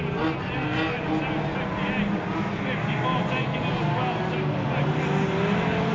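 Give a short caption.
Several hot rod race cars' engines running hard around a shale oval, their pitch rising and falling as they lap.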